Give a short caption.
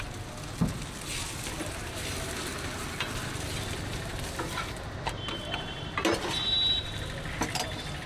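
Oil sizzling steadily as a layered paratha fries on a flat iron tawa.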